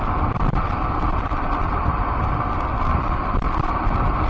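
Loud, steady rush of wind on the microphone mixed with road and traffic noise while riding along a city street.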